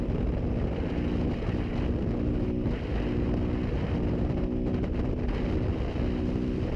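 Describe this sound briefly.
Motorcycle engine running steadily at speed, with wind rush on the microphone.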